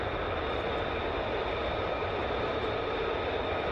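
F-15E Strike Eagle's twin jet engines running loud and steady: a constant rush with a high, even whine over it.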